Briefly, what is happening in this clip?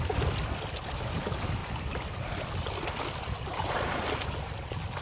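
Wind rumbling steadily on the microphone over a faint wash of water.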